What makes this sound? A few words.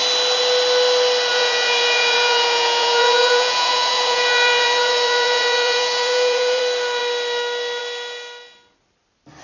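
trim router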